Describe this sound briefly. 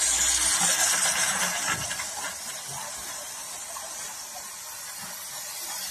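Toy trains running on plastic track: a high-pitched whirring noise from their small motors and wheels.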